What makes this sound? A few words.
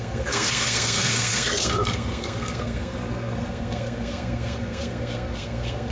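water tap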